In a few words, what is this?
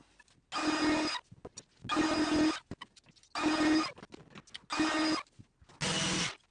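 router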